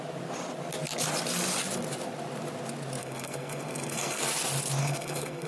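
Two light clicks about half a second in, as paintbrushes are set down on a cutting mat, followed by soft rustling and handling noise as the miniature is picked up and turned in the hands.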